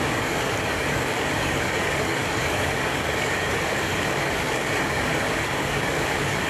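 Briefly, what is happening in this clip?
Steady sizzle of hot oil deep-frying a wok full of flour-dusted potato perkedel patties.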